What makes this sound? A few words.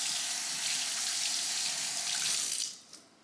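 faucet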